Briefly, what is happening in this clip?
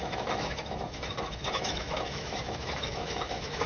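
Loose coins rattling and clinking continuously through a Coinstar coin-counting machine as they are fed in and counted.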